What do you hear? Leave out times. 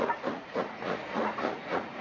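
S&DJR 7F 2-8-0 steam locomotive No. 88 starting away with its train.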